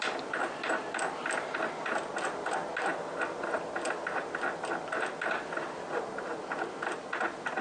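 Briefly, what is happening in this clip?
Dillon taper crimp die being turned by hand down the threads of a Dillon RL550C press toolhead, giving a run of light metallic clicks and ticks.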